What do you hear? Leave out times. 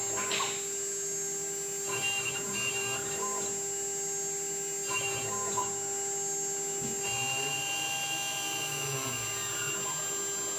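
Mini CNC engraving machine cutting a brass seal: the spindle runs with a steady hum while the axis motors whine in rising and falling glides, and the bit gives scattered light ticks on the metal.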